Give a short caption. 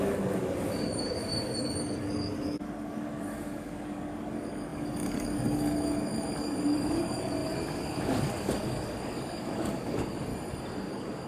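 Northern line 1995 Stock tube train running slowly along the platform: a steady rumble of wheels on rail under a hum that slowly falls in pitch.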